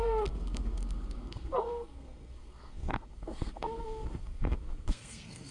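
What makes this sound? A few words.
ferret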